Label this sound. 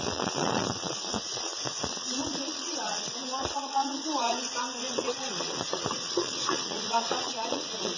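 frying food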